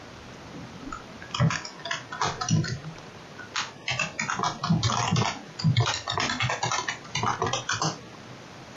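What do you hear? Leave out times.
Computer keyboard typing.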